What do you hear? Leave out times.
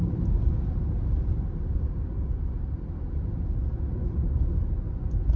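Steady low rumble of tyre and road noise from a moving car, heard from inside the cabin.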